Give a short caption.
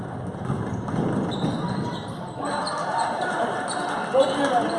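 Basketball game in a gym: a ball bouncing on the court, players' shoes and calls, and spectators talking and shouting, echoing in the hall.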